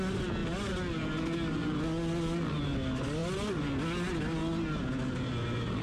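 Motocross dirt bike engine running hard under the rider, its pitch falling and climbing as the throttle is worked through the turns. The revs dip and rise again about three seconds in and near the end.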